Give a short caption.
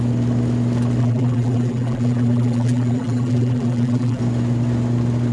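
ATR 72-600 turboprop at takeoff power, heard from a cabin seat beside its six-bladed propeller: a loud, steady drone with a deep propeller hum during the takeoff roll and climb-out.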